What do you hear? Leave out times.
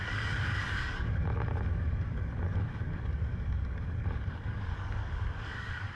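Wind rushing over a helmet camera's microphone during a parachute descent under an open canopy: a steady low rumble that swells and eases without stopping.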